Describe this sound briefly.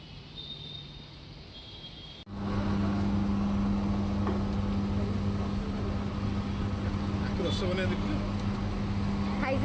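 Electric sugarcane juice machine (Mr. Real Cane) running with a steady low hum as a sugarcane stalk is fed in and crushed.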